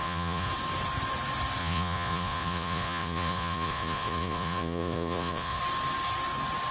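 Demolition machinery running steadily, with a constant high-pitched tone and surges of low rumble a little after the middle and about two-thirds of the way through.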